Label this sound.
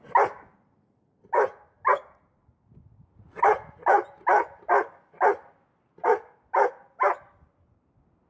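dog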